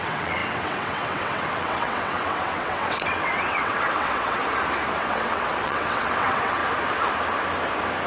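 Steady outdoor background hiss with faint bird chirps scattered through it, and one sharp click about three seconds in.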